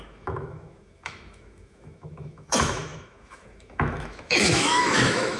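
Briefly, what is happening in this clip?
Blue-and-gold macaw working a walnut on a hard tabletop: a string of sharp knocks as the nut is bitten and set down on the table.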